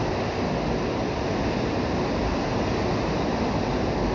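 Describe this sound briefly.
Ocean surf: small waves breaking and washing in over a shallow rocky shore, a steady rushing wash with no single crash standing out.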